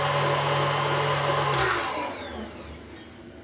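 Electric tilt-head stand mixer running its wire whisk at high speed through egg whites and sugar for meringue. It starts suddenly, then is switched off about one and a half seconds in, and its whine falls away as the motor spins down, the meringue whisked to stiff, glossy peaks.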